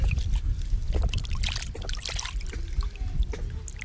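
Water splashing and dripping in a plastic basin as hands rub and wash chikanda (wild orchid) tubers, a quick run of small splashes and clicks over a steady low rumble.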